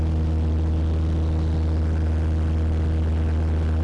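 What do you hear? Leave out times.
Cessna 172's engine and propeller in cruising flight, heard inside the cabin as a loud, steady drone at constant pitch.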